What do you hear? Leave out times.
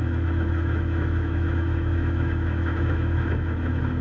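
Tiller-steered outboard motor on a small aluminium boat running steadily under way, a constant low drone that holds the same speed throughout.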